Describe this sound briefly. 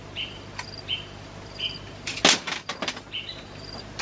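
Thin bamboo strips clacking, rustling and scraping against each other and the slatted bamboo floor as they are bent and woven into a chicken coop.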